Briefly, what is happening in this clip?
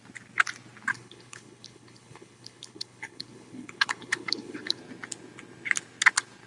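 A tiny kitten suckling on a feeding-bottle nipple.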